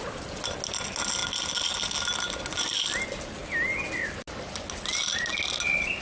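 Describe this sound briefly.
Water running steadily in a stream, with a few rustles of movement through undergrowth.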